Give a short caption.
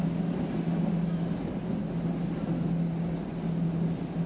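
Stockholm Metro C6 subway car running, heard from inside the passenger compartment: a steady rumble of wheels and motors with a constant low hum.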